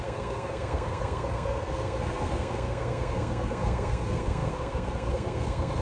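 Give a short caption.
A freight train's covered hopper cars rolling past at steady speed: a continuous low rumble of steel wheels on rail, with a steady whine running through it.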